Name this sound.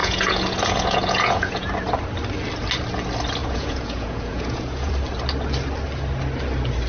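dripping liquid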